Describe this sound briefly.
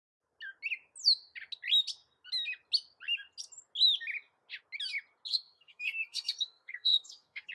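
Gray catbird singing: a long run of short, varied, high-pitched notes, with a few brief pauses between phrases.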